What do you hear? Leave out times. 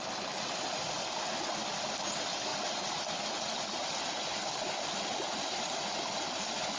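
Rocky stream rushing over a small cascade.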